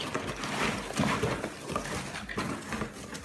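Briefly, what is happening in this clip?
Shredded-paper packing fill rustling and crinkling as hands dig through it and pull handfuls out of a cardboard box, an irregular crackling rustle with several sharper crinkles.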